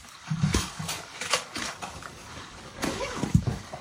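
Footsteps and scuffs of people walking over a rocky cave floor: a string of irregular light taps and clicks.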